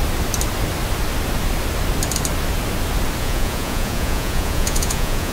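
Computer mouse button clicks: a single click, then two quick runs of double-clicks, the second about two and a half seconds after the first, over a faint steady low hum.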